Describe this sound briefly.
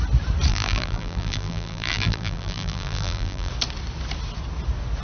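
Scattered scrapes and crunches of soil being worked and pushed back around the base of young grapevine rootstocks.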